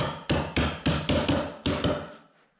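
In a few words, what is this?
hammer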